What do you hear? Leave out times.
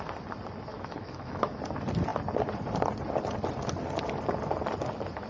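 Wind buffeting on the microphone over a low road rumble, with irregular crackling.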